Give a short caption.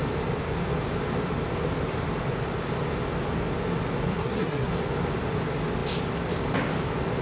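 A steady low mechanical hum, with a handful of light taps and knocks from a plastic triangle and tools being handled on a wooden work board.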